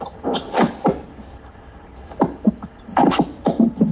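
Scattered short, indistinct mouth and breath sounds with small clicks, like someone making noises near a microphone rather than speaking words.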